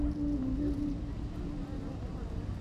Brandenburger Tor, Berlin - one of the ways